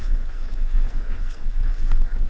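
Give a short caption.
Mountain bike ridden over a bumpy dirt singletrack, heard from an action camera riding along: steady low wind buffeting on the microphone, with frequent small knocks and rattles as the bike jolts over the trail.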